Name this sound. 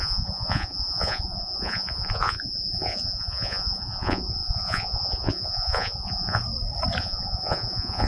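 insects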